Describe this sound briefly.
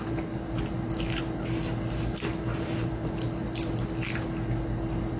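A person eating spaghetti at close range: slurping noodles into the mouth and chewing, with scattered wet mouth clicks and smacks.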